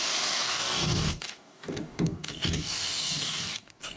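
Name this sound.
impact driver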